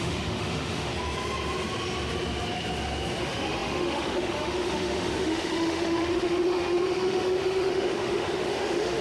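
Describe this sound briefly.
Sydney Metro Alstom Metropolis electric train departing an underground platform.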